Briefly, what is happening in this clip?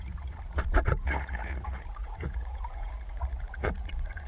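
Underwater sound picked up by a camera in its housing: a steady low rumble with dense crackling and clicking of water moving against the housing as the diver swims.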